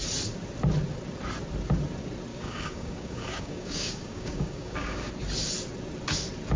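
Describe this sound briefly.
Pencil scratching on paper in a series of short drawing strokes, with three soft low thumps among them.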